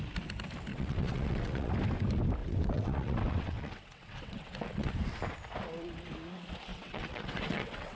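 Mountain bike riding down dirt forest singletrack: wind rumbling on the microphone, tyres rolling over dirt and roots, and the bike's frequent rattles and knocks over the bumps.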